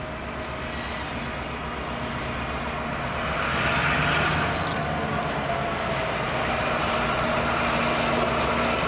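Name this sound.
diesel locomotive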